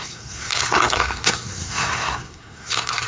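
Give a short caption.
Loose gravel and rock chips crunching and rattling as a bare hand scrapes them aside, in irregular strokes with short pauses, while digging out a metal detector target.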